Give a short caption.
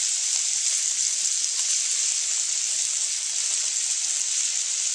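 Chopped bacon and mushrooms sizzling in a hot frying pan.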